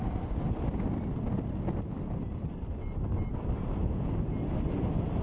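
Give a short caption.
Wind buffeting the camera's microphone in flight under a paraglider: a loud, steady rush of air.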